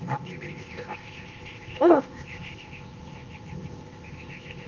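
A brood of ducklings peeping constantly, many quick high peeps a second, with one short, louder wavering call about two seconds in.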